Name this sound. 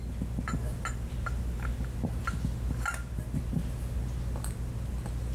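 plastic containers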